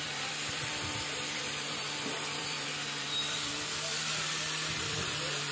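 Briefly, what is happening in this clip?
A handheld power tool running steadily as rust is cleaned off a tricycle sidecar's steel frame, with a few sharper knocks or scrapes against the metal.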